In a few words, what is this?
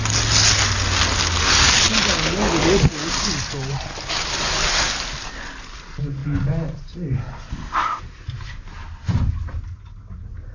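leaves rustling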